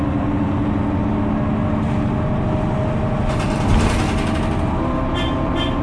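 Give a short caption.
Mercedes-Benz O530 Citaro city bus with a ZF Ecomat automatic gearbox under way.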